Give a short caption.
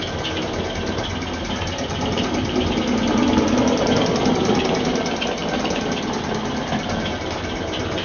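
Toy live-steam traction engine running along, its small steam cylinder exhausting in a rapid, even chuff with a continuous hiss of steam. The sound swells and fades several times as the engine moves nearer and further.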